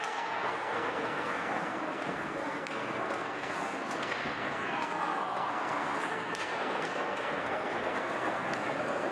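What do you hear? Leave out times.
Ice hockey being played in an arena: indistinct voices calling and shouting throughout, over a steady rink din, with scattered sharp knocks and thuds from sticks, puck and boards.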